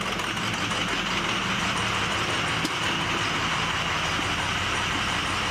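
Ford 6.0-litre Power Stroke V8 turbodiesel idling steadily, with a loud even hiss over its low running note. The engine is misfiring: injectors on two cylinders get no power, which the mechanic puts down to a coolant-damaged injector control module (FICM).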